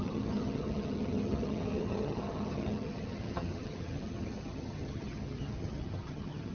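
Steady outdoor background noise with a faint engine hum through the first half, and a single sharp click about three and a half seconds in.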